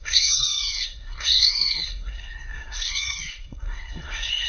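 Cats meowing: long meows that rise and fall in pitch, about one every second and a half, with several meows overlapping near the end.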